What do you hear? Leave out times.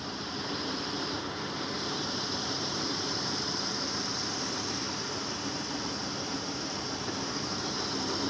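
New Hind 999 combine harvester running as it cuts paddy: a steady, loud mix of diesel engine and the reel, cutter bar and threshing machinery, with a thin high whine on top.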